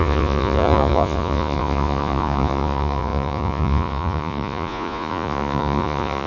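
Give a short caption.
Heavy truck's diesel engine idling steadily, a continuous low rumble with a steady whine above it.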